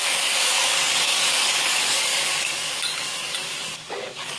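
Beef and garlic stir-frying in a hot wok with freshly added sauce sizzling hard, broken by a few light clicks of the spatula against the wok. The sizzle eases near the end.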